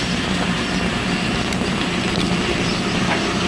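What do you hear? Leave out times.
An engine running steadily in the background under a constant hiss.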